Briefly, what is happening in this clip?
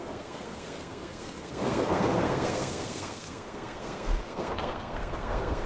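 Rivian R1T's tyres spinning and sliding on loose gravel and dirt, throwing up a spray of stones.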